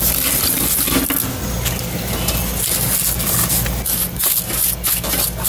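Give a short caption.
Metal tongs clicking and scraping as husk-on ears of grilled corn are lifted off the grill and set down on a metal baking sheet, with dry husks rustling.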